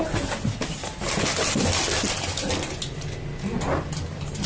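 Hands rummaging in a cardboard box and picking up plastic-wrapped biscuit packs: faint rustling with scattered small taps and knocks, busiest in the first couple of seconds.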